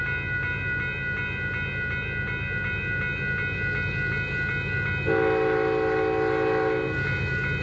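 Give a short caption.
Diesel locomotive horn sounding the grade-crossing signal, long, long, short, long, over the steady drone of the running train and a high whine.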